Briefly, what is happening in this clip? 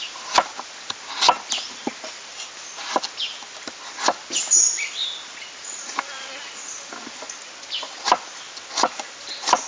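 Large cleaver-style kitchen knife chopping carrot on a wooden board.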